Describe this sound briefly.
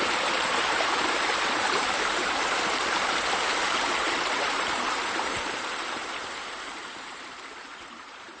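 Steady rush of running water, like a small waterfall or spillover.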